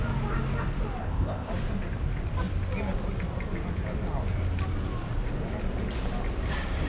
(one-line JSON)
{"title": "Via di Cavana, Trieste, Italy - outside coffee bar ambience", "date": "2013-09-07 16:15:00", "description": "afternoon ambience in front of a typical coffee bar\n(SD702, DPA4060)", "latitude": "45.65", "longitude": "13.77", "altitude": "14", "timezone": "Europe/Rome"}